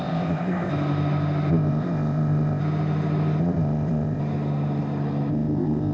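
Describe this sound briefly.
P-51 Mustang's V-12 piston engine and propeller at takeoff power during the takeoff roll.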